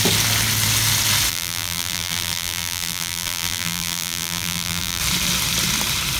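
Onion and bok choy stems sizzling steadily in a hot oiled wok as they are stir-fried, with a spatula now and then scraping against the pan.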